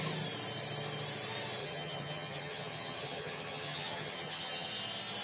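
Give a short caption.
Power tool working wood, a high-pitched motor whine over hiss.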